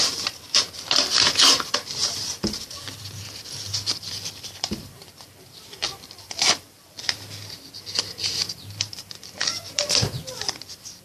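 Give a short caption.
Paper being torn by hand into small pieces: a series of short, irregular rips with pauses between them.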